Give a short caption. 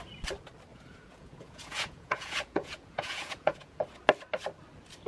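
Brush and scraper strokes scraping and rubbing on a plywood speaker box as a black coating is spread, in irregular strokes.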